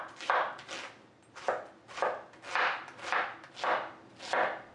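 Knife chopping through an onion as it is diced, in steady strokes at about two a second.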